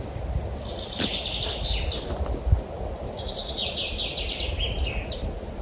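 A songbird singing two rapid trilled phrases, each sliding down in pitch, over a low steady rumble from the open hillside.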